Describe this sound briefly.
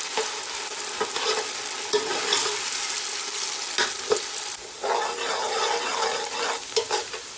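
Chopped onions sizzling in hot oil in a stainless steel pot, a steady frying hiss. A spoon scrapes and stirs through them in spells, with quieter stretches of plain sizzling between.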